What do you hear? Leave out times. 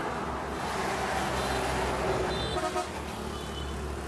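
Road traffic: a motor vehicle's engine running close by.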